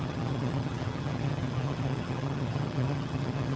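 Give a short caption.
Steady machine hum, like a fan or motor running, with a few faint ticks.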